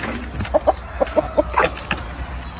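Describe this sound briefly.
Buff Columbian Brahma chickens clucking: a string of short, irregular clucks from several birds.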